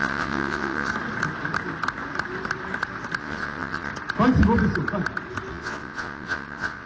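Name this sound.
applause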